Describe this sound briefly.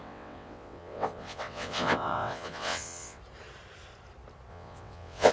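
Fingerprint kit being opened and its contents handled: small clicks, knocks and scraping in two bursts.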